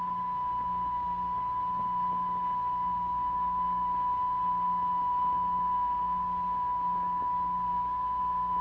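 A single pure, steady test tone, the sound driving the vibrating plate in a cymatics experiment, which sets the particles into pulsating wave figures. It steps up to a higher pitch just after the start, then holds unchanged over a faint low hum.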